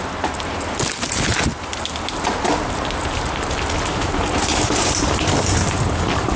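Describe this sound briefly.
Bicycle riding over a leaf-covered dirt trail: tyres crackling over dry leaves and twigs, with wind rumbling on the helmet-mounted microphone.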